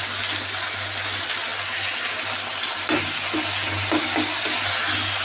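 Onion-tomato masala sizzling steadily in hot oil in a metal kadhai as ground spice powders are stirred into it. A steel spoon clinks sharply against the pan once past the middle and twice more soon after.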